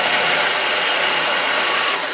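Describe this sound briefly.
CNC mill spindle running with an angle cutter milling a gash across the threads of a steel gear hob blank.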